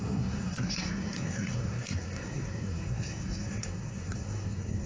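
Cats eating dry kibble: a handful of sharp crunches as the pellets are bitten, most of them in the first two seconds, with fewer after.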